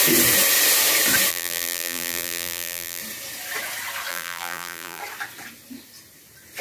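Water poured from a small steel cup into a pot of hot oil and fried spices, hissing as it hits the oil and fading away over about three seconds. Another short pour of water near the end.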